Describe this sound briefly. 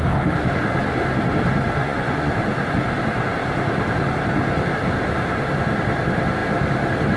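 Train running steadily along the track, heard from the driver's cab.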